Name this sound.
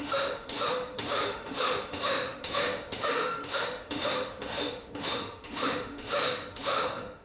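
metal file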